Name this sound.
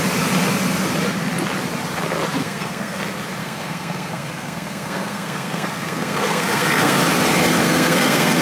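car engine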